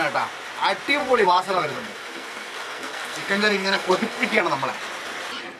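A voice talking over a steady sizzling hiss from chicken and tapioca masala cooking in a pot. The hiss drops away shortly before the end.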